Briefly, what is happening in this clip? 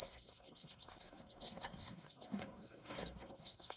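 Common myna nestlings begging to be fed: a dense, high-pitched chorus of rapid, continuous calls.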